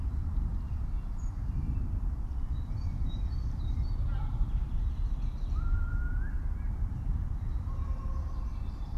19:16 Berlin, Königsheide, Teich - pond ambience